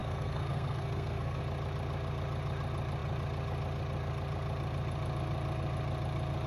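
JCB backhoe loader's diesel engine running steadily close by, a low, even drone that eases slightly near the end.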